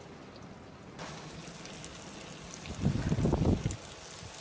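Bacon and apple pieces sizzling in a camp pan over a small wood fire, with scattered small pops. About two and a half seconds in, a louder low rumble lasts about a second.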